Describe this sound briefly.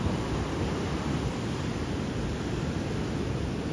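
Ocean surf washing in steadily on a beach, with wind rumbling on the microphone.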